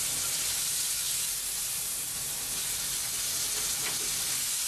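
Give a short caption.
Lean red meat sizzling steadily in a hot iron frying pan.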